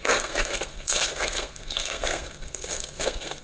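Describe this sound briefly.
Wet, sticky glitter slime being stretched, squeezed and pressed by hand: a dense run of sticky clicks and pops.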